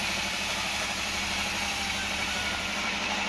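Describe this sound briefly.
Band sawmill running steadily, its blade cutting lengthwise through a wadang log.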